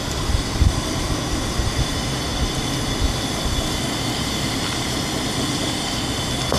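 Steady whirring hiss of a fan heater running. There is a soft knock about a second in and a sharp click near the end.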